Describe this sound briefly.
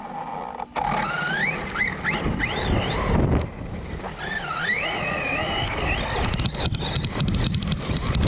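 Arrma Outcast 4S RC truck's brushless motor and drivetrain whining up and down in pitch as the throttle is worked, heard from on board, with the tyres churning over sand and shells.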